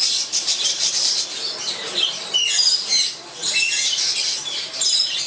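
A flock of budgerigars in an aviary chattering, with many quick overlapping chirps, warbles and squawks.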